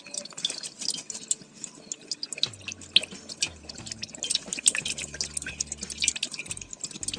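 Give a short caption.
Cooking oil glugging and splashing as it is poured from a plastic bottle into a metal karahi, a dense run of small irregular splashes.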